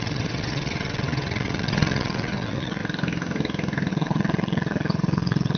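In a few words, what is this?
boat engine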